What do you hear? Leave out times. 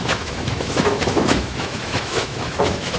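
Irregular scuffs and soft footsteps of a group of people shuffling together on a dirt floor.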